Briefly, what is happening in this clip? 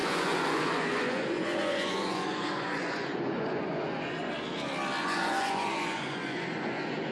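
A field of big-block V8 dirt modifieds racing around the track: a loud, continuous engine din, with engine notes rising and falling as cars go by.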